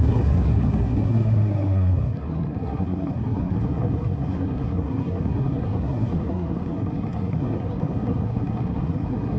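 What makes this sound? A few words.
bus engine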